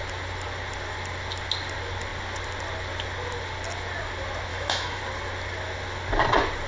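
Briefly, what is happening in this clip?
Scattered small clicks and taps of Honda key blades and a plastic key head being handled, about five in all.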